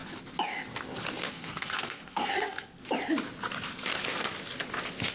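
Loose sheets of paper rustling and sliding against each other as a hand shuffles through a pile, with irregular crackles and several short swishes.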